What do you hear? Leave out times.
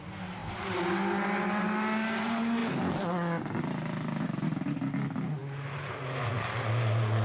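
Rally cars at full speed on a tarmac stage, one after another: engines revving hard and climbing through the gears, the pitch dropping back at each upshift, with sudden jumps in sound as one car gives way to the next.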